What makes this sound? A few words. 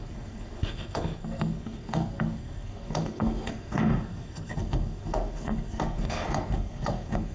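wooden linkage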